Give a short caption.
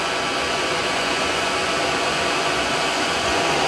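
Several Tineco cordless wet/dry floor cleaners running together.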